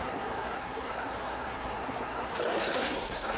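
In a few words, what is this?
wading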